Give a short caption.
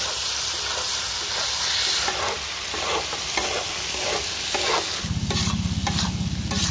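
Duck pieces in a thick masala gravy sizzling on a large tawa while a metal spatula scrapes and turns them.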